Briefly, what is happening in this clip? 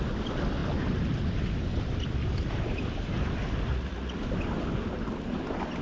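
Sea waves washing, with wind buffeting the microphone in a steady rumble.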